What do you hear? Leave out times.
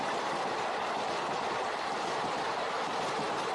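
Indian Railways ICF passenger coaches rushing past close by at speed, with steady wheel-on-rail noise.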